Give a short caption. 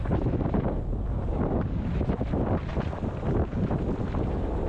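Wind rushing over a helmet-mounted camera's microphone on a fast downhill mountain-bike run, mixed with tyres crunching over a dirt trail and the bike rattling.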